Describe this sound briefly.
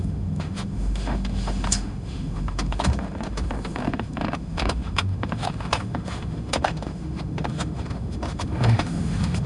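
Ford Focus ST centre dashboard trim bezel being handled and pressed into place, plastic against plastic, giving scattered clicks and light knocks over a low steady hum.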